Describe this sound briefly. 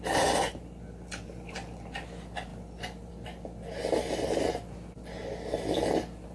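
Four noisy slurps of noodle broth drunk straight from a paper cup-noodle cup.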